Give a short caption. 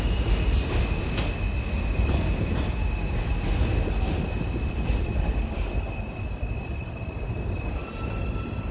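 R160 subway trains running through an elevated station.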